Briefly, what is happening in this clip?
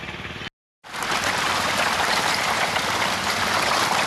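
Hundreds of hybrid magur catfish thrashing and gulping at the surface of a pond as they feed on floating pellets: a dense, even crackle of countless small splashes, like heavy rain on water.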